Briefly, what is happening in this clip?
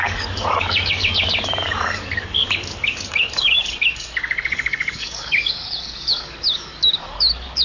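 Edible frogs (Teichfrösche) croaking loudly, several calling over one another in a chorus of short, repeated calls.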